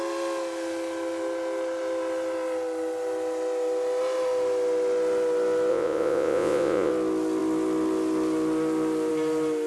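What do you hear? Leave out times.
Steam locomotive's chime whistle blowing one long blast, a steady chord of several notes.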